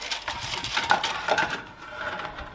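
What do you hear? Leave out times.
Metal baking sheet clinking and scraping as it is slid over a wire rack into a masonry bake oven.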